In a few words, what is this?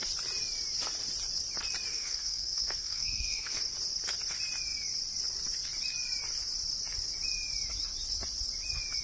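insects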